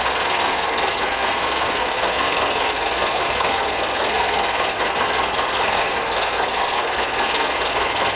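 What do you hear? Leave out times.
Air-cooled Volkswagen flat-four engine idling steadily.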